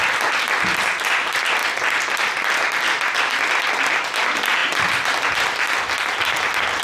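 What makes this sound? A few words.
audience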